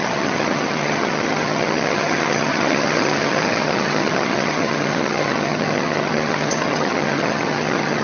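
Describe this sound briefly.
Pacific Ocean surf breaking on a sandy beach, heard as a steady, even rush of water without distinct single crashes.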